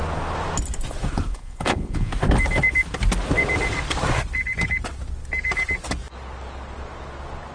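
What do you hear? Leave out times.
Sounds inside a car: knocks and light rattling.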